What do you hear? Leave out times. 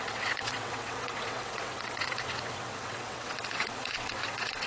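Black wood ants feeding on the remains of a bun in a paper bag.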